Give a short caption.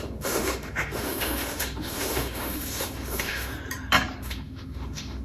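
Several people slurping bún bò Huế rice noodles and broth from bowls and chewing, with irregular wet mouth noises and small clicks.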